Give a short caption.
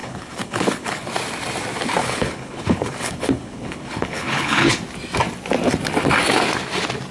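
Irregular clicks, knocks and rustling as a Nile monitor lizard clambers over pens and small objects, its claws scraping and tapping, while metal feeding tongs and a leather glove shift about.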